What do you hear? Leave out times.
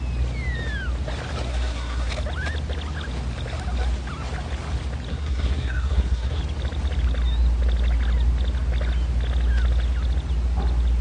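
Degus making their bubble sound, a continuous low bubbling.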